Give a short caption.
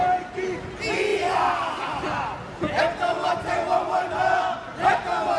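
A group of men chanting a Māori haka in loud unison, shouting the lines together in strong rhythmic phrases.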